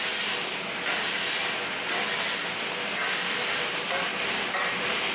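Hands and tools working against metal parts inside an excavator final drive housing: repeated rubbing and scraping strokes, about one a second, over a steady hiss.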